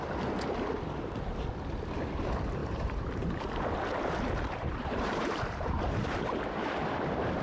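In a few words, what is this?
wind and waves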